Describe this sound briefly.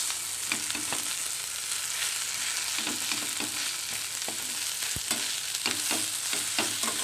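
A perforated steel skimmer ladle mashing and stirring boiled potatoes in a stainless steel kadai, with irregular scrapes and taps of metal on the pan. Under it runs a steady sizzle of the vegetables frying in oil.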